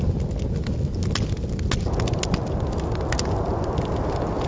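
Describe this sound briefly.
Wood fire crackling, with scattered sharp pops.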